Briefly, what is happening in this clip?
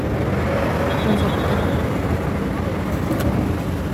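Car cabin noise while driving slowly: a steady low engine and road rumble heard from inside the car.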